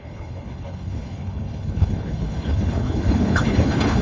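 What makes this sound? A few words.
streetcar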